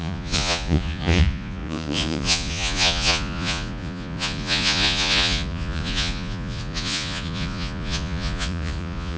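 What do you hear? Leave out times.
Tape measure being handled, its blade clicking and scraping on a concrete floor in irregular short clicks and rattles, over a steady low hum.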